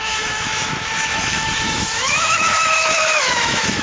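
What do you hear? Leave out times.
A radio-controlled outrigger racing boat running flat out.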